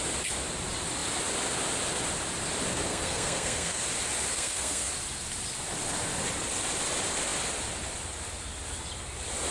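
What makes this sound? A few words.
ocean waves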